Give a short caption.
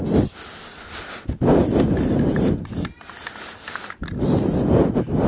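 Aerosol spray-paint can hissing in repeated short bursts. Rough, rumbling buffeting on the microphone comes and goes between and under the sprays.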